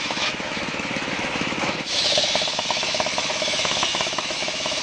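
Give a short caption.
Homemade engine-driven circular sawbench ripping a waru (sea hibiscus) log lengthwise, the blade cutting under load over the engine's fast, even running beat.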